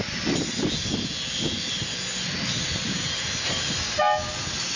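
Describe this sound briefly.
Hunslet narrow-gauge diesel locomotive running.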